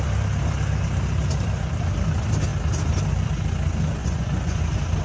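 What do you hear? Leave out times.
Off-road jeep's engine running steadily at low speed, heard from inside the cabin, with scattered clicks and rattles as it drives over a rough dirt track.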